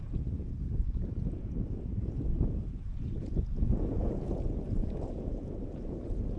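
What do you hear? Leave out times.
Wind buffeting the microphone in gusts, a deep rumble.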